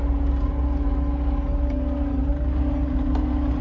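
Skid steer loader's engine running steadily at working revs, heard from inside the cab: a constant low rumble under a steady droning tone.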